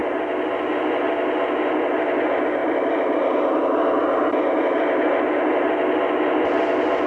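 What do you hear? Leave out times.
Lionel model Burlington Northern GP20 diesel locomotive running along the track.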